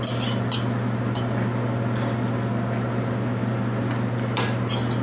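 A steady low hum with a few faint clicks of a spoon and whisk against a stainless steel mixing bowl; near the end the whisk starts scraping around the bowl.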